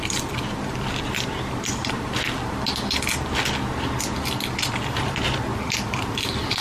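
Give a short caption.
Shell of a hard-boiled egg being cracked and picked off by hand: a scatter of small, irregular crackling clicks over a faint low hum.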